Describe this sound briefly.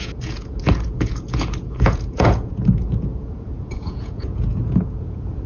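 Food being added to a clear plastic food container: scattered taps and clicks of a spoon against the tub and blueberries dropping in.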